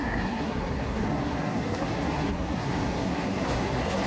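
Berner Oberland-Bahn electric train moving past close by, its wheels rumbling and clicking over the rail joints, getting louder toward the end. A short steady tone sounds right at the start.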